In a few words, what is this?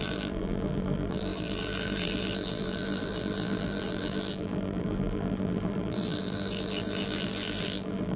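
bench grinder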